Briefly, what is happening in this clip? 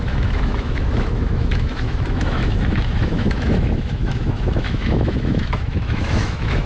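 Wind buffeting a GoPro Hero 8 Black's microphone while riding a mountain bike, a steady low rumble, with the tyres rolling over dirt and dry leaves and scattered small knocks and rattles from the bike over bumps.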